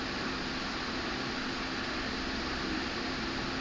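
Steady whir of a running fan, with a faint low hum.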